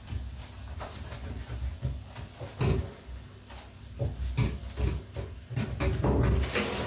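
Scattered knocks and clicks of household objects being handled and set down, the loudest about two and a half seconds in, with a cluster near the end. A steady rushing noise then starts about six and a half seconds in.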